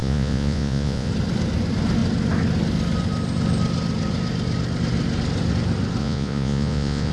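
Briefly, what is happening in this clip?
Air horn of a BNSF GE ES44DC diesel locomotive sounding a short blast.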